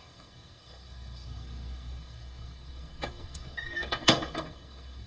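Ferris Z2 mower deck being raised to transport height: a low steady hum with a handful of sharp metallic clicks and clunks from the lift linkage.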